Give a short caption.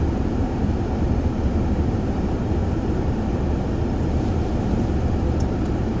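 Steady cabin noise of a car sitting stationary at a traffic light with its engine idling.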